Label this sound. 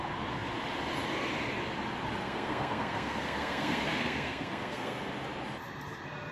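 tram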